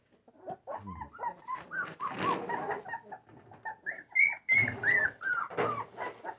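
American Pit Bull Terriers whining and yelping in short, high, rising-and-falling cries, starting about half a second in and coming louder and faster from about four and a half seconds in.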